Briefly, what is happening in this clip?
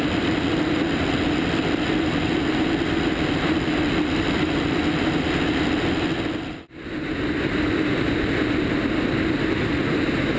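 Cessna 152's four-cylinder Lycoming O-235 engine and propeller running steadily at takeoff power as the plane lifts off and climbs, with air rushing past the wing-mounted microphone.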